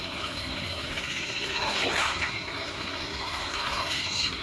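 Water sloshing and splashing as a man wades through a shallow muddy pond handling a fishing net, with louder splashes about two seconds in and near the end.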